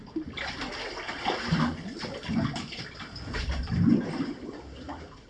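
Water sloshing and splashing in irregular surges as a caver moves through shallow water in a flooded cave passage.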